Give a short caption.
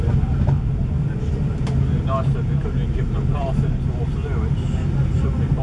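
Steady low running rumble of a moving railway passenger coach, wheels on the track, heard from inside the carriage, with faint passenger voices now and then.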